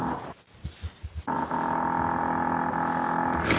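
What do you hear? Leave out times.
A steady hum of fixed pitch with many overtones, picked up over a video call.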